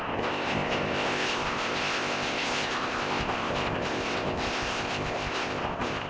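Strong wind buffeting the microphone: a loud, steady rumbling noise that comes up suddenly at the start and eases briefly near the end.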